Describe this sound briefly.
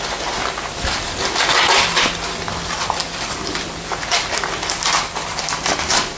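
Newspaper and plastic wrapping crinkling and rustling in irregular bursts as it is pulled off a potted orchid by hand.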